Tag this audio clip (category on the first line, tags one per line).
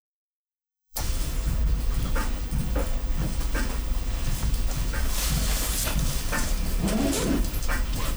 Soundscapes > Indoors
class
college
school